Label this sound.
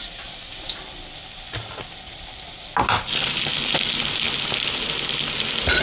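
deep frying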